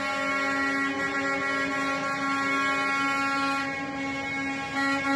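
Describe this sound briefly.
Air horns of a convoy of semi-trucks blowing together in a long, unbroken chord, several horns at once with the mix of pitches changing slightly as trucks pass.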